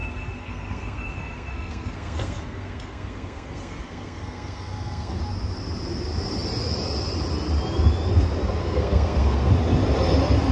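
Tram running on street track, its low rumble growing louder about halfway through. High-pitched wheel squeal rings out around two-thirds in and again near the end.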